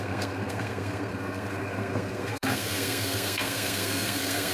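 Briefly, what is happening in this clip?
Spice paste (masala) sizzling steadily as it fries in ghee and oil in a pan, with a few faint ticks of stirring.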